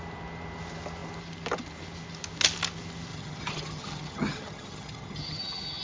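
Electric fish-shocking rig humming steadily. Its high-pitched whine drops out and comes back about five seconds in. A few short sharp knocks come about one and a half and two and a half seconds in.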